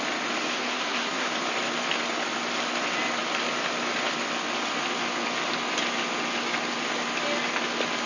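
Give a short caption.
Rain falling steadily, an even hiss with no breaks, over a faint steady hum.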